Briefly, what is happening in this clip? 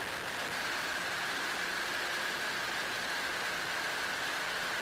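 Flexwing microlight trike in cruise flight: its engine and pusher propeller running steadily under loud wind rush.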